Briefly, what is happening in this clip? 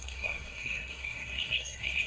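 Birds chirping: many short, repeated high calls.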